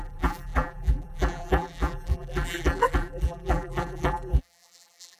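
A dog panting in a quick, even rhythm of about four breaths a second, which cuts off abruptly about two-thirds of the way through, leaving only faint scattered sounds.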